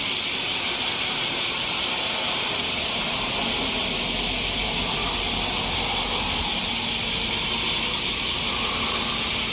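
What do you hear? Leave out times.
Steady high-pitched drone of summer insects.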